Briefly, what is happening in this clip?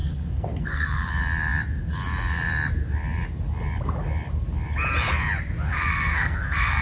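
Crows cawing.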